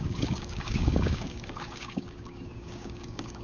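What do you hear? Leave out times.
Water splashing and sloshing in a kiddie pool as huskies plunge their muzzles in after small live fish.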